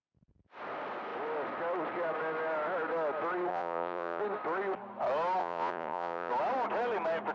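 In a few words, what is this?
CB radio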